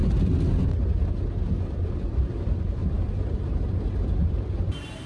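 Inside a car driving in rain: a steady low road-and-engine rumble with a haze of rain noise. It drops suddenly to a quieter rumble about a second in, and fades to a faint hiss near the end.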